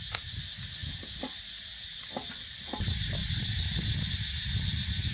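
Water poured in a thin stream into a metal cooking pot, a low rumbling splash that starts about two and a half seconds in, over a steady high insect drone and a few light clicks in the first half.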